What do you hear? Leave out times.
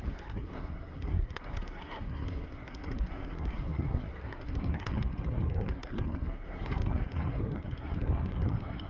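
Mountain bike rolling fast over a rough dirt trail, recorded by a handlebar-mounted camera.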